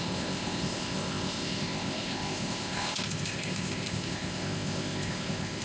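Sheet-metal bending brake being worked to fold a steel bracket, with a few sharp metallic clicks about three seconds in. A loud, steady drone runs underneath.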